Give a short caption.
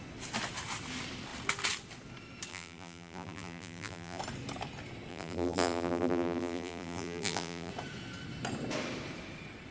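Thin stainless-steel vanes and rings of a turbine roof ventilator clinking and rattling as they are handled and fitted together.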